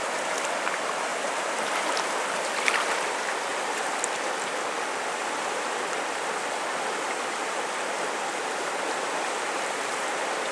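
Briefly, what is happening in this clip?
Steady rushing of a fast, shallow river running over a stony riffle, with a few brief faint ticks now and then.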